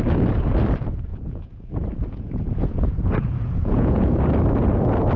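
Rushing air buffeting the microphone of a skydiver's GoPro action camera, loud and gusty, dipping briefly about one and a half seconds in.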